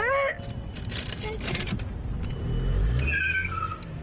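Car running, heard from inside the cabin, its low engine note swelling and rising about three seconds in as the car turns, with short vocal yelps over it.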